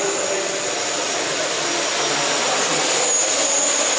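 Hexacopter's six electric motors and propellers whining steadily in flight, growing a little louder about two and a half seconds in.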